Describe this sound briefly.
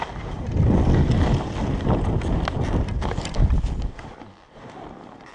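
Skis scraping and chattering over snow under wind buffeting the action camera's microphone.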